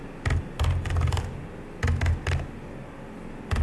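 Laptop keyboard being typed on: separate keystrokes, each a sharp click with a dull thump, in short groups about half a second in, around one second, around two seconds and again near the end.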